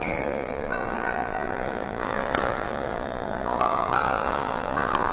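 Pickleball paddles popping against plastic balls: a sharp hit near the middle and a few more in the second half, over the chatter of players in a gym hall.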